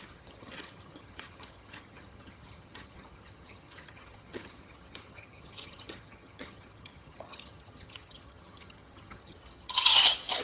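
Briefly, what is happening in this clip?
A person biting and chewing crispy fried dried fish with mouth noises, in short scattered crunches with pauses between them.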